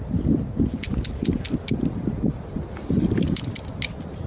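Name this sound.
dog tags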